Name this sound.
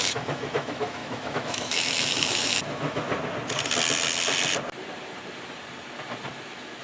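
impact wrench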